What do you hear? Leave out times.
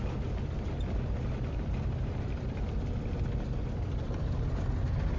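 A 1982 Fleetwood Tioga motorhome under way: a steady engine drone with road noise.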